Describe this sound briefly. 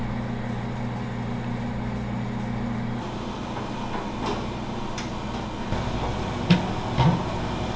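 Kitchen spray tap running onto hands in a stainless steel sink during hand washing.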